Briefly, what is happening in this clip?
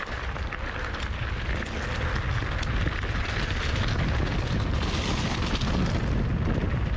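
Wind buffeting the microphone of a handlebar-mounted action camera and tyres rattling over loose gravel as a Specialized Demo 8 downhill bike rides fast down a gravel road.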